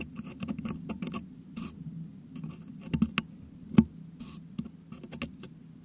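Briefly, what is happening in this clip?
Metal dental hook picking and scraping crushed meringue out of a Blue Yeti microphone's metal grille, heard right on the mic. Irregular sharp clicks and scratches follow one another the whole time, over a low steady hum.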